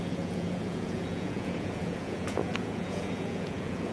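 Steady low rumble and hum of background noise, with a couple of faint sharp clinks about two and a half seconds in.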